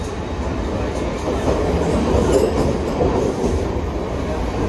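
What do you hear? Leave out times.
Mumbai suburban local electric train running at speed, heard from its open doorway.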